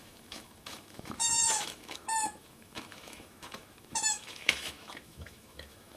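Squeaky plastic toy bone squeaked three times as a dog mouths and chews it, the first squeak the longest, with small clicks and rustles of wrapping paper in between.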